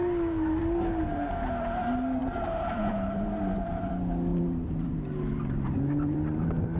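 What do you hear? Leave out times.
Nissan R32 Skyline GTS-t drift car heard from inside the cabin, its engine revving up and dropping back again and again through a drift run, over the noise of skidding tyres.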